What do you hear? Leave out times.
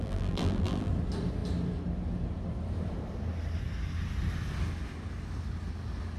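Boat engine running steadily under way, with wind buffeting the microphone and water rushing past the hull.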